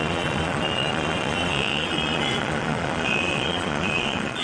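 Steady background noise, like distant traffic, with faint short high-pitched tones scattered through it.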